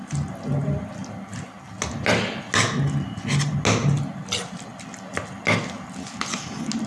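Steel spoon mixing curd and flattened rice in a stainless steel bowl, with the soft mash of the food and sharp clinks of the spoon against the bowl, four loudest between about one and a half and five and a half seconds in.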